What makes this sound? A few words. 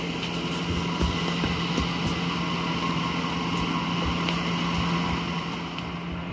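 machine hum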